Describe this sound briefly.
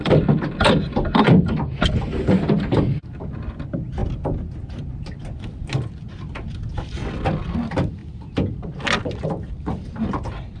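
A big catfish being handled and unhooked on the floor of an aluminum jon boat: repeated knocks and thumps against the hull.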